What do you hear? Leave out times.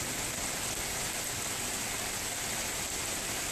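Steady rain falling hard during a thunderstorm.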